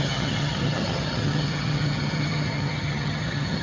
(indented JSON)
{
  "title": "永亨路, Yonghe Dist., New Taipei City - Chainsaw",
  "date": "2011-05-20 13:56:00",
  "description": "Chainsaw\nZoom H4n",
  "latitude": "25.00",
  "longitude": "121.53",
  "altitude": "22",
  "timezone": "Asia/Taipei"
}